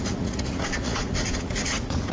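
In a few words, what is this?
pen writing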